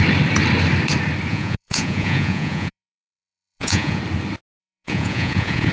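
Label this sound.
computer clicks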